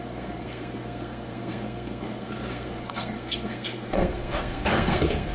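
Kitchen handling sounds at a cupboard and counter: a few light clicks, then two loud knocks with a short clatter after each, about three and a half and four and a half seconds in, over a steady low hum.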